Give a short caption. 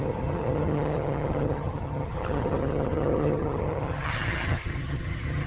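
Loud, steady wind noise on a camera microphone moving at high speed, with the rolling rumble of longboard wheels on asphalt.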